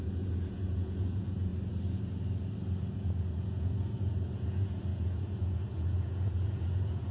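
A steady low mechanical hum with a rumble underneath, unbroken throughout.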